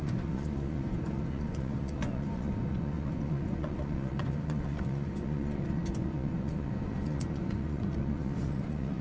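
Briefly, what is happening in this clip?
Steady rumble of an Airbus A320's CFM56 turbofans at taxi idle, heard from inside the cabin.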